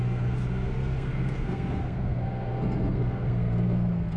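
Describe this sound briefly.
McCormick MC 130 tractor's diesel engine running steadily under load while pulling a disc harrow, heard from inside the cab.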